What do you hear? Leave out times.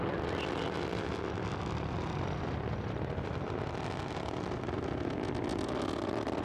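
Antares rocket's first-stage engines heard from the ground during ascent: a loud, steady rumble with no break.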